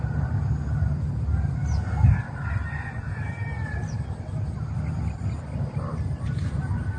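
A rooster crowing once, a drawn-out call about two seconds in, over a steady low rumble with a brief thump near the start of the crow.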